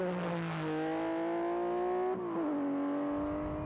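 Rothmans Porsche 911 rally car's air-cooled flat-six accelerating, its note rising, dropping sharply at an upshift about two and a half seconds in, then rising again.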